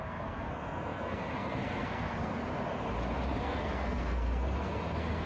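Steady road and wind noise from a car driving down a mountain road, swelling to a deep rumble about two and a half to four and a half seconds in.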